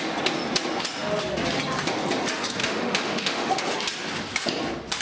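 Hammering on sheet metal: irregular sharp metal knocks, about three or four a second, with voices in the background.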